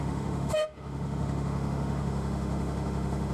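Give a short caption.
Diesel-hydraulic miniature locomotive D1994 "Eastleigh" running steadily as it draws its coaches up to the platform.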